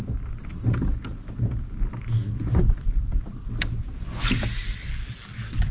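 A cast with a baitcasting reel. About four seconds in, the spool whirs for about a second, its pitch falling as it slows, and a few sharp clicks and knocks follow as the reel is worked. A low rumble of wind on the microphone runs underneath.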